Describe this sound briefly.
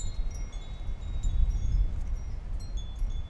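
Metal wind chimes ringing in the wind, with wind rumbling on the microphone.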